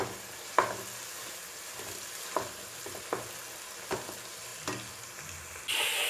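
Sliced onions frying in oil in a nonstick pan with a steady sizzle, a spatula stirring and scraping through them about once a second. Near the end a sudden louder, hissier sizzle comes in as raw chicken pieces fry in the pan.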